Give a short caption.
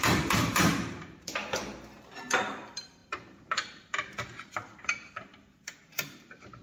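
Hammer striking a sheet-metal balcony cover on a wooden board, folding over the tab at the butt joint.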